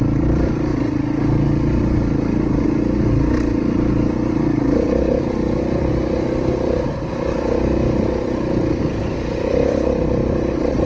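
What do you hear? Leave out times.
Single-cylinder four-stroke dirt bike engine running steadily as the bike is ridden.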